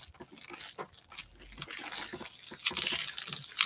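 Hands rubbing and pressing a sheet of paper down onto a gel printing plate: faint rustling and crinkling of the paper, with small scattered ticks, a little busier in the second half.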